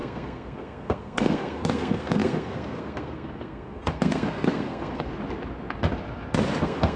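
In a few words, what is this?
fireworks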